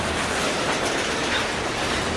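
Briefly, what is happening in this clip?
A freight train of autorack cars passing close by: a steady rumble and rattle of steel wheels on the rails, with a faint wheel squeal that comes and goes.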